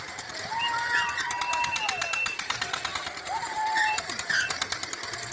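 Fairground ride machinery running with a fast, steady clatter and a low hum, while riders let out two long, high screams that rise and then fall away.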